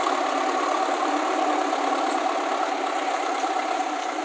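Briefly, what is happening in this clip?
JCB 3DX backhoe loader's diesel engine running steadily as the machine pushes soil with its lowered front loader bucket.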